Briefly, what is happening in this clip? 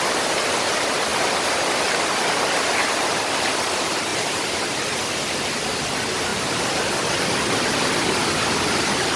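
Water rushing over rocks in a forest stream, a steady even rush.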